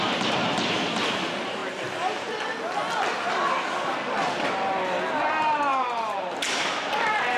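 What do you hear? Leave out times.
Ice hockey play in a rink.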